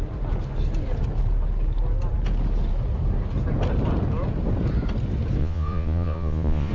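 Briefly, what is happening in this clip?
Wind buffeting the microphone, a heavy steady rumble throughout, with faint voices in the background.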